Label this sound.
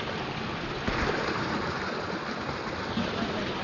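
running water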